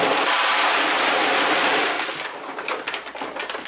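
Dry animal feed pouring from a paper sack into a plastic bucket. It starts as a steady rush of grains and, after about two and a half seconds, thins into a scattered patter of a few pieces dropping in.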